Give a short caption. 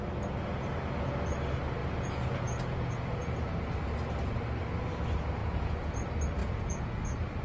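Bus engine and road noise heard from inside the cabin while driving.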